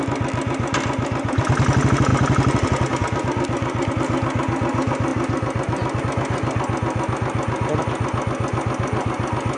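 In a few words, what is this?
motorcycle engine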